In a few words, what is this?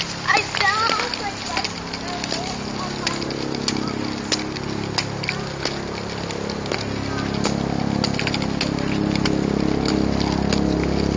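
child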